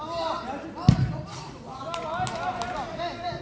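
A football struck hard: one sharp thud about a second in, with men shouting throughout.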